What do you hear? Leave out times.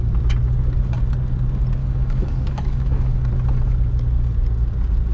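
4x4 vehicle driving on a rough unpaved logging road: a loud, steady low rumble of engine and tyres, with knocks and rattles now and then from the rough surface.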